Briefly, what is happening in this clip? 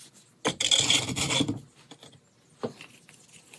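River stones being handled and stacked onto a brass tube, with a wooden stick scraping on stone: scattered knocks and scrapes.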